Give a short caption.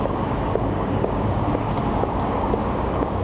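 Steady rushing noise of wind blowing across the microphone, with the level swelling and dipping slightly.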